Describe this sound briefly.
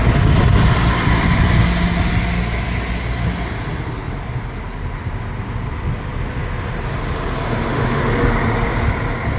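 Polish SA-series diesel railcar running past along the platform, engine and wheels on the rails rumbling.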